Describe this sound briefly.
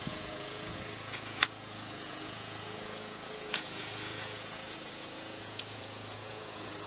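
Lawn mower engine running steadily.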